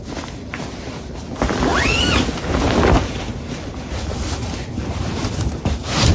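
Duvet cover zipper being pulled, one quick zip about two seconds in, amid the rustle of the fabric cover being handled.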